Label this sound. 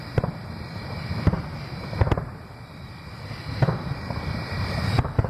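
fireworks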